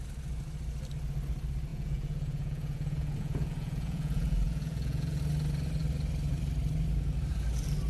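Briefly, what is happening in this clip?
Car engine and road noise heard from inside the cabin while driving slowly: a steady low rumble.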